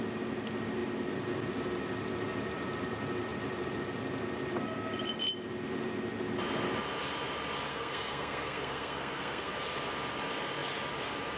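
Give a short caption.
Thread rolling machine and its drive running with a steady mechanical hum.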